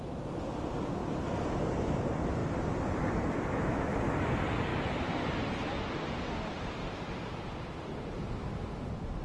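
Ocean surf breaking and foaming up the beach, a steady rushing wash that swells to its loudest about halfway through, then eases off.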